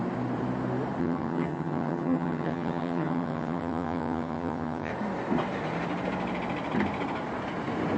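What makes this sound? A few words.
traffic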